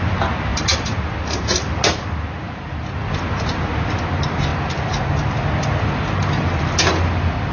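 Small metal clicks and taps, a sharp click about one and a half seconds in, a run of light ticks, then another sharp click near the end: hands fitting a 3/4-inch cable clamp into the knockout of a UPS's sheet-metal input plate. A steady low hum runs underneath.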